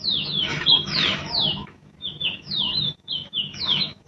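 A small bird chirping repeatedly: a quick series of short, high notes, most sliding down in pitch and a few held level.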